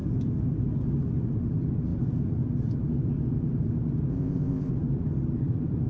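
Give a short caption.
Steady low rumble inside the cabin of an Airbus A330-900neo climbing after takeoff: its Rolls-Royce Trent 7000 engines at climb power and air rushing past the fuselage.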